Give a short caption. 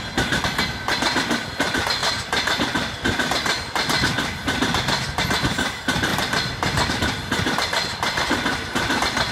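Passenger train hauled by a ChS7 twin-section electric locomotive passing close by.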